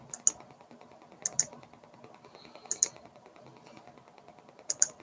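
Four pairs of sharp clicks from someone working a computer, spaced a second or two apart, over faint room hiss.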